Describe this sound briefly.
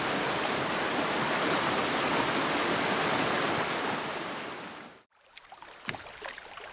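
Rushing whitewater of river rapids.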